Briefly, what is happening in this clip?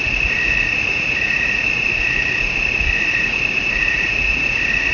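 Crickets singing together.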